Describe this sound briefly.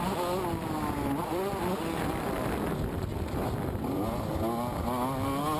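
TM MX 125 two-stroke motocross bike engine heard up close from the bike, revving hard and dropping back again and again as the throttle is worked.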